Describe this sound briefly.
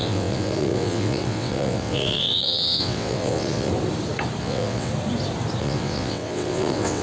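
Songbirds calling.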